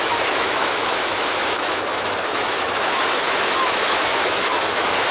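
Water pouring steadily over a low concrete weir, a constant rushing noise.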